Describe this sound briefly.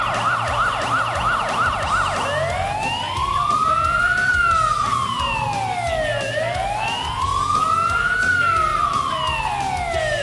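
Police car siren.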